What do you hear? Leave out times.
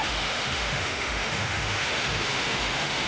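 A small funfair roller coaster train rolling along its steel track, a steady rolling noise of the cars on the rails.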